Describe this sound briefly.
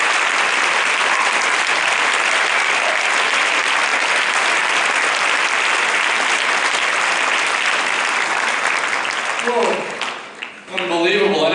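Audience applauding.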